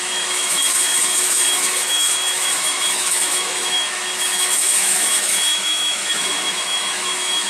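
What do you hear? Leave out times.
Goblin cordless stick vacuum cleaner running on high power, a steady whining motor with a fixed high tone over a rushing hiss.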